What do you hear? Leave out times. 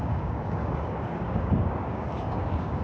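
Steady low rumble of city traffic mixed with wind on the microphone.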